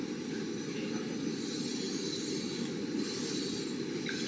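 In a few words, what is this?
room noise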